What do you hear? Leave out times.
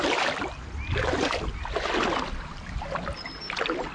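Wading steps through shallow creek water.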